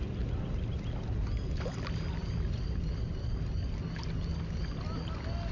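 Steady low rumble of wind on the microphone and small waves lapping against a rocky shoreline, with a few faint high ticks.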